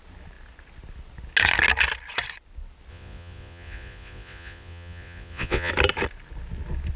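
Two bursts of crunching, scraping noise, about a second each and a few seconds apart, from a person moving through snow and bare twigs, the first one louder.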